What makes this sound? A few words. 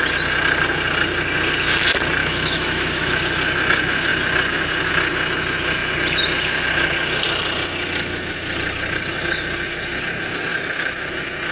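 vehicle engine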